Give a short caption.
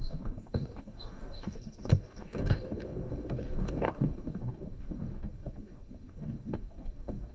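Small waves lapping and knocking against the hull of a small boat, with light wind and a few sharper knocks.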